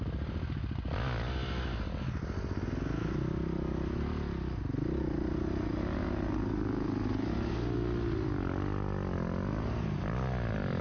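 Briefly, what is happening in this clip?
Dirt bike engine under load on a steep, rough climb.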